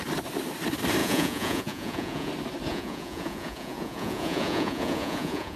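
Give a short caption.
Snowboard sliding over packed, groomed snow: a continuous rumbling scrape with frequent short chattering scrapes, mixed with wind noise on the microphone.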